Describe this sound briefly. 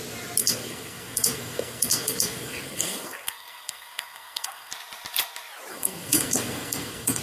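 Computer keyboard typing: scattered single keystrokes and short clusters of clicks.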